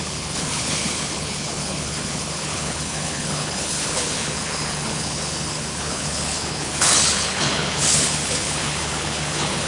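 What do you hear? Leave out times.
Longdiao laser tube-cutting machine cutting a square steel tube: a steady hiss over a low hum, swelling into brief louder hisses several times.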